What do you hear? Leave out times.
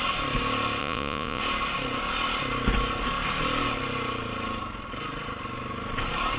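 Enduro dirt bike engine running under changing throttle while riding, its pitch rising and falling as the rider rolls on and off the gas.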